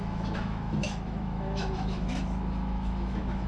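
Busy tea-stall background: a steady low hum with scattered clinks and knocks of teapots and crockery, and a louder thump about a second in.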